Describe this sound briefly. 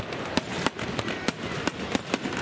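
Aerial fireworks shells bursting in quick, irregular succession.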